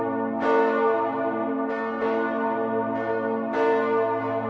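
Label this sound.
church bell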